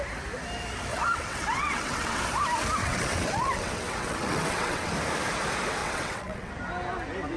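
Water rushing and spraying as riders slide down a foam water slide and splash into its run-out, with short voices calling out over it. The rush stops abruptly about six seconds in.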